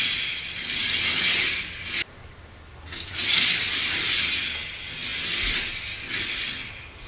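Plastic-wheeled K'NEX coaster car, its top road wheels oiled and carrying extra weight, rolling along the plastic K'NEX track: a rolling rattle of the wheels on the rails that swells and fades as the car runs. It cuts off suddenly about two seconds in and starts again about a second later, then comes in several swells that die away.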